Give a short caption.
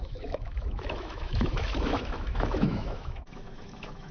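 Wind rumbling on the microphone and water splashing as a hooked fish thrashes at the surface beside a small aluminium boat.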